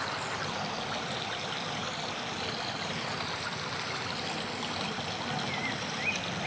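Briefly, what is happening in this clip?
Rushing water of a shallow stream running over rocks.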